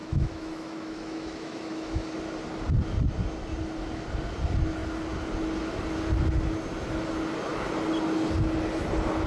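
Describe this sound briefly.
Jet engine noise from an ANA Boeing 787 airliner rolling out after touchdown.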